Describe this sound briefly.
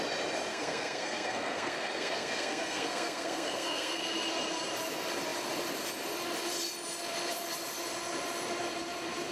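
Amtrak Acela Express trainset going by.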